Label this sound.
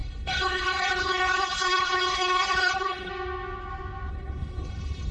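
train horn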